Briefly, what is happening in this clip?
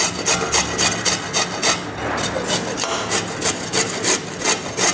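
Raw carrot being grated on a round stainless-steel grater plate: rasping, scraping strokes.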